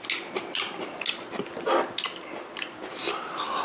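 Chewing a mouthful of crisp lettuce salad: irregular crunches about twice a second.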